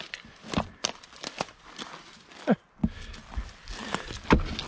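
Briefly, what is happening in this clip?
Footsteps on a dry forest floor littered with sticks and deadfall: irregular crunches, snaps and knocks as a hiker picks his way downhill.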